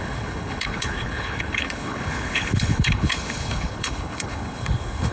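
Steel Allen key clicking against bolt heads and the plastic radiator side cover as the bolts are worked loose: a scattering of sharp, short clicks, with a few dull knocks about two and a half seconds in.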